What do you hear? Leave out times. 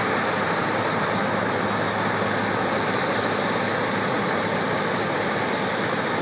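New Holland combine harvester unloading grain through its auger into a trailer pulled by a running New Holland T7 tractor: a steady, even drone of engines and pouring grain.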